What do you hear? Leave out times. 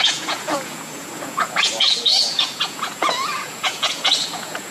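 Baby pig-tailed macaque crying in stuttering, high-pitched bursts, typical of an infant begging its mother for milk. There are three bouts.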